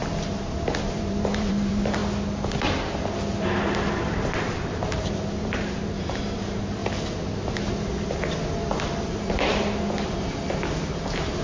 Walking in a museum, concrete floor